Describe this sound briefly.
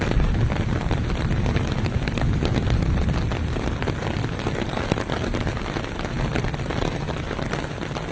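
Steady rain falling on pavement, a dense even patter. A low rumble of distant traffic swells and fades a few times underneath it.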